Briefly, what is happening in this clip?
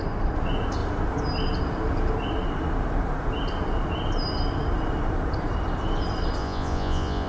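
Outdoor evening ambience.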